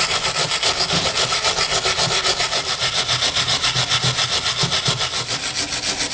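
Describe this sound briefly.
Hand wire brush scrubbing rust off a small steel pocket knife held in a vise.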